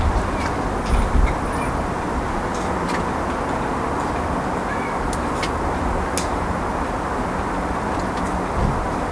Swaythling, Southampton, UK - 032 At Night